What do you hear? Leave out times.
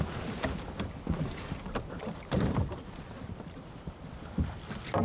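Small knocks and clunks of gear and a fishing rod being stowed in a canoe.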